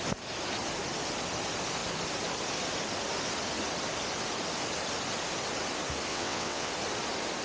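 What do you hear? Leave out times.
Water pouring over a curved check dam's spillway and crashing onto the rocks at its foot.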